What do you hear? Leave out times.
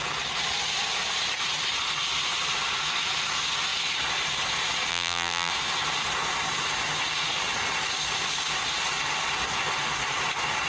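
Electric train running at speed, heard from inside the cab as a steady rushing noise of wheels on rails, sped up fourfold so that it sits high in pitch, like a hiss.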